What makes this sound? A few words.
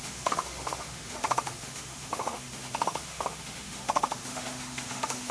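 takoyaki picks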